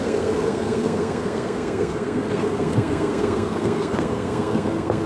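An open hive of local Omani-type honeybees buzzing in a steady, continuous hum, with a light knock near the end.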